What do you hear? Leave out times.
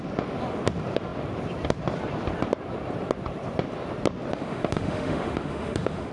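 Aerial firework shells bursting in quick succession.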